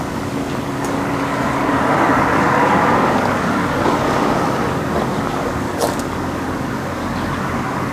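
A passing road vehicle, its noise swelling over a couple of seconds and fading away again, with a few footsteps on gravel.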